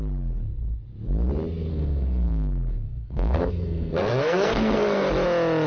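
Car engines revving and driving by; the loudest vehicle passes about three and a half seconds in, its engine pitch falling as it goes away.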